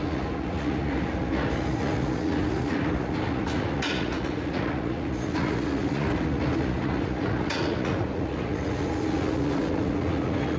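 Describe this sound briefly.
Semi-automatic masking tape slicer running: its 1 hp single-phase motor spins the tape log on the chuck with a steady hum.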